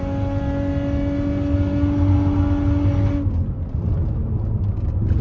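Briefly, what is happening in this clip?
Hyundai Coupe's engine running under load, its note climbing slowly and steadily in pitch as the car accelerates.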